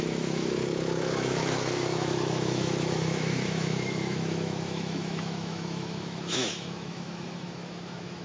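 A motor engine drones steadily, swelling about half a second in and then slowly fading away. A single sharp click comes near the end.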